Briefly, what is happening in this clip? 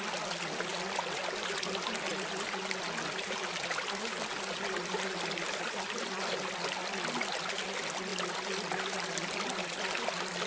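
Steady rushing noise like a flowing stream, unchanging throughout, with a faint wavering low hum underneath.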